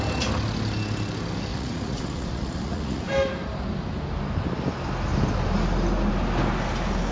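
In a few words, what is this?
truck engine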